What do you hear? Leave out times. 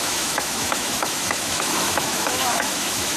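A series of about twenty sharp knocks, irregular and sometimes in quick succession, over a steady outdoor hiss.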